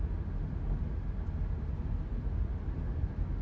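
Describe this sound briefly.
Steady low rumble of a car driving along, road and engine noise heard from inside the cabin.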